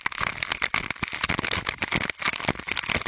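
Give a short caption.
Waterfall water pouring and splashing directly onto a waterproof camera housing: a loud, steady rush thick with the crackle of drops striking the case.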